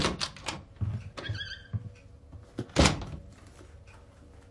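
A few light knocks and clunks, with a short squeak about one and a half seconds in and a louder thunk about three seconds in, then faint room tone.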